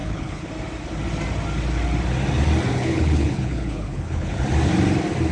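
Nissan car engine revved while parked, rpm rising from about 1,500 to 2,300 and swelling twice, around two and a half and four and a half seconds in. It is a throttle-response check after an engine treatment meant to cure a throttle delay.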